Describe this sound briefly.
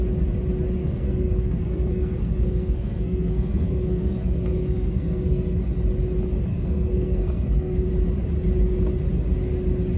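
Cabin noise inside an Airbus A320-232 on the ground: the engines' steady low rumble at idle, with a constant mid-pitched hum over it.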